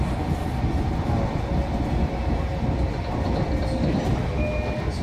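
Long Island Rail Road commuter train running along the line, heard from inside the carriage: a steady low rumble of wheels on rails.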